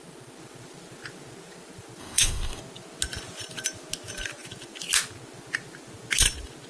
Sound of Zippo lighter being opened, lit and closed. Recorded in stereo with 2 AKG C414 XLS.